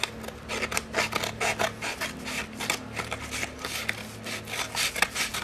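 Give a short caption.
Kraft paper parcel wrapping crinkling and rustling as hands work it open: a rapid, irregular run of paper crackles.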